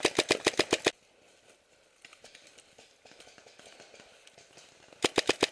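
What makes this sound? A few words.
paintball marker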